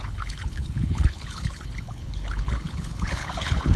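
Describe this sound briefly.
Hands sloshing and groping in shallow muddy water, with many small irregular splashes and drips.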